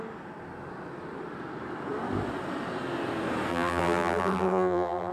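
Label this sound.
car engine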